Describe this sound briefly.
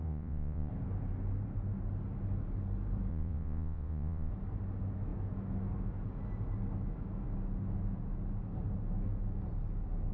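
Ngong Ping 360 gondola cable car riding along its cable, heard from inside the cabin: a steady low hum over an even rushing noise.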